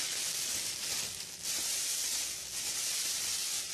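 Thin plastic bags rustling and crinkling as hands work inside them, a continuous crackle with louder surges about a second in and around two seconds.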